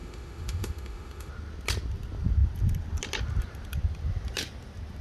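Three sharp clicks about a second and a half apart, over a steady low rumble.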